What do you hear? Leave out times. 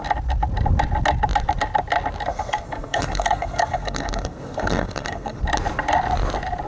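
Leaves and twigs rustling, scraping and snapping against the player's body and camera as he pushes slowly through dense brush.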